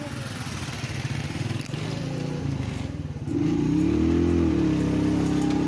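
Motorcycle rickshaw engine running close by, growing louder about three and a half seconds in, with a brief rise and fall in pitch before it settles into a steady hum.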